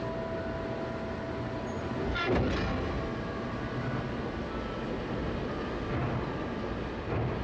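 A train running with a steady rumble, briefly louder with a sharp clatter about two seconds in.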